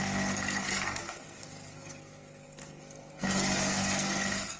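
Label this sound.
shredder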